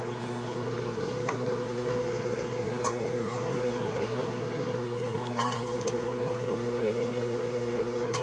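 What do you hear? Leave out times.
Scattered metallic clinks and scrapes of a screwdriver and locking pliers working a toilet tank-to-bowl bolt.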